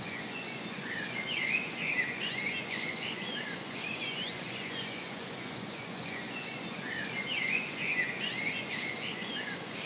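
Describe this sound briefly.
Nature ambience: crickets chirping in a steady, even rhythm.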